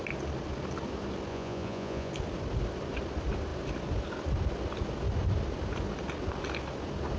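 Eating sounds: fingers mixing and squishing rice with curry, and chewing, heard as scattered small wet clicks and soft low thuds over a steady hiss.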